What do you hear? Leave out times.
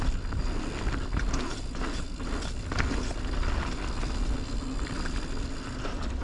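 Mountain bike riding down dirt singletrack: a steady rush and low rumble of tyres rolling over dirt and fallen leaves, with frequent small clicks and rattles from the bike.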